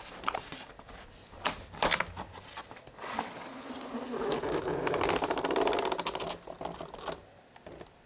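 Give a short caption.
Cardboard laptop box being handled.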